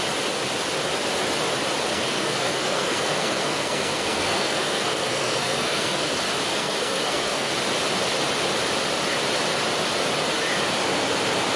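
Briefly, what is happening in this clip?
Heavy downpour of rain falling steadily: a dense, even hiss with no let-up.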